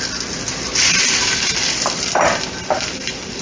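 Pieces of egg-and-cornstarch-coated beef being dropped by hand into a hot wok and sizzling. There are a few louder bursts of sizzle as more pieces land, the strongest about two seconds in. The cook feels the heat was turned down too soon, so the meat is not sizzling as hard as it should.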